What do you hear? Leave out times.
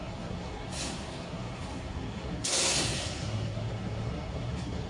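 Steady low traffic hum of a city street.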